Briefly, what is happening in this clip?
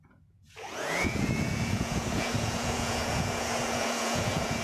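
Handheld electric air blower switched on with a click and running loud and steady, a motor whine over rushing air, its pitch dipping briefly a few times.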